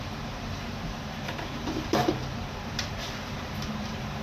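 A plastic food container knocking against a stainless-steel kitchen sink as it is handled: a few sharp knocks, the loudest about two seconds in, over a steady low hum.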